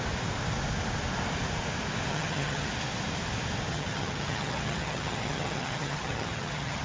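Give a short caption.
Sea surf breaking and washing over shore rocks: a steady rush of water noise with a deep rumble beneath it.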